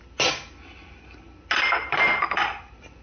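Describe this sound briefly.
Spatula and plastic cutting board knocking and scraping against a stainless steel bowl as chopped onion is tipped in.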